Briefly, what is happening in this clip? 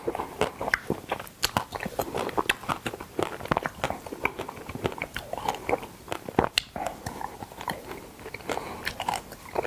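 Close-miked biting and chewing of frozen Okdongja milk caramel ice cream bars: an irregular, continuous run of crisp bite and crunch sounds as chunks of the hard ice cream are bitten off and chewed.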